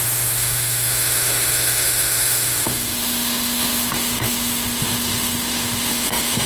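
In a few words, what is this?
frying meat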